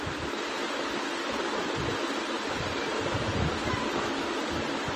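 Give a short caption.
Steady hiss-like background noise from the recording, with scattered faint low thumps.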